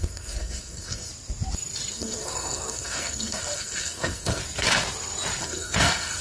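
Footsteps on a dirt path, then rustling vegetation as stems are cut by hand with a knife, with two sharp snaps in the second half, the second the loudest. A thin steady high tone runs behind.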